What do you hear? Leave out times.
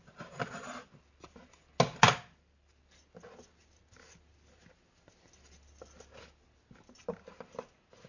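Kitchen handling sounds.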